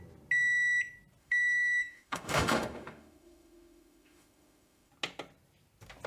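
Microwave oven finishing its cycle: the running hum winds down, then three beeps of about half a second each sound, and the door latch pops open with a loud clack. A couple of faint clicks follow near the end.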